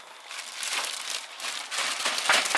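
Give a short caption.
A clear plastic bag holding cut raw meat crinkling as it is handled.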